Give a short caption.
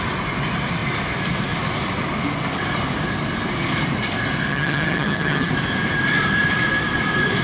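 Freight train wagons rolling past, their steel wheels running steadily over the rails.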